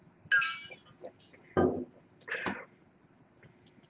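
A metal drinking tumbler clinks with a short ring about half a second in, followed by a couple of soft drinking sounds, a swallow and a breath.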